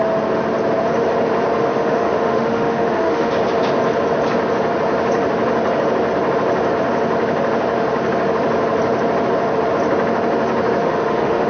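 Boring mill's axis feed drive moving the table under power: a steady motor hum that rises in pitch as it comes up to speed at the start, holds level, and falls away as it stops at the end. The run is a sweep of the setup block past a dial indicator to check the rotary table for flatness and parallelism.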